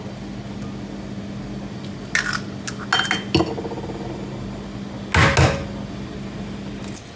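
Light clicks of eggshell handling, then an egg rapped twice sharply on the rim of a glass bowl to crack it, about five seconds in. A faint steady hum runs underneath and stops near the end.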